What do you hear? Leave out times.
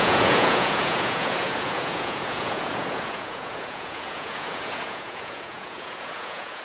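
Ocean surf breaking and washing up onto a sandy beach, a rushing sound that swells and ebbs in slow waves.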